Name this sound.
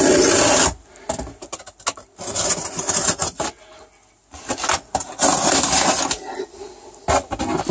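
cardboard box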